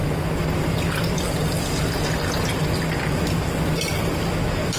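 Buttermilk poured and dripping from a plastic pouch into a bowl of semolina, faint, over a low steady hum, with a few faint ticks.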